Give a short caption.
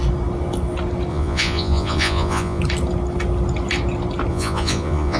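A person chewing a mouthful of orange chicken and rice, with scattered soft clicks and smacks.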